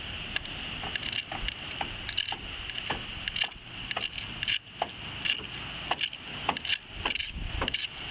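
Outdoor shoreline ambience: a low rumble of wind and surf with a steady high-pitched hiss, broken by many irregular sharp clicks and knocks.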